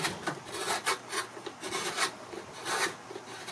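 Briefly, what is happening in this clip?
Hand gouge paring the bottom of a wooden round tray.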